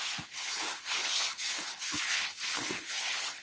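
A hand smearing wet mud plaster across an earthen wall in repeated rubbing strokes, about two a second.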